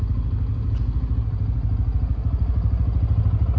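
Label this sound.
motorcycle engine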